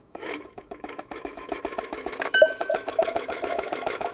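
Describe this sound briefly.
Cold water pouring from an insulated jug into a tall glass of ice cubes.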